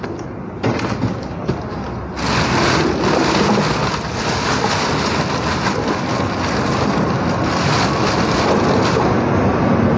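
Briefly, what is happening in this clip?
Flattened cardboard boxes being set down and stacked with a few sharp knocks.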